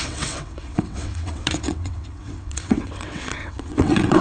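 A knife scraping and cutting along the packing-tape seal of a cardboard box. Scattered short scrapes and ticks build to a louder, longer scrape near the end.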